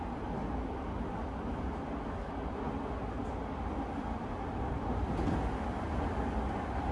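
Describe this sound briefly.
Running noise inside a motor car of an E217-series electric train in service: a steady rumble of wheels on rail under the motors' running tone.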